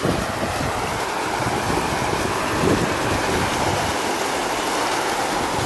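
Outdoor fountain jets splashing steadily into their basin, with wind gusting on the microphone.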